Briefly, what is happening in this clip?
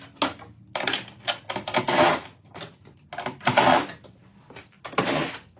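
Socket ratchet clicking in short bursts with brief pauses between, about ten strokes, backing out the 10 mm screws along the top of a car's bumper cover.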